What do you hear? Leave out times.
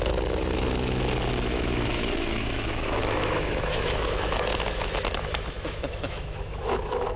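Helicopter passing low directly overhead.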